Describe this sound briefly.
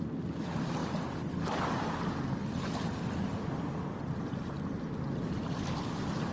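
Sea surf breaking and washing up a sandy beach: a steady rumble of waves.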